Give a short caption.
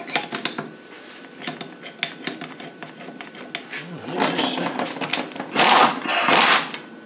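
Hand tools working a puller clamped on a manual gearbox mainshaft.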